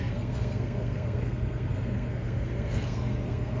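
A steady low rumble with a constant hum, even throughout and without distinct events, of the kind PANN files as vehicle noise.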